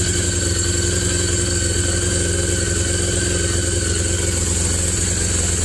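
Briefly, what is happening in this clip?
Four-carburettor motorcycle engine idling while its carburettors are being synchronised.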